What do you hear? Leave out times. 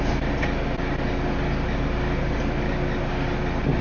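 Kitchen handling sounds: a handful of separate sharp knocks and clinks of kitchenware being picked up and set down.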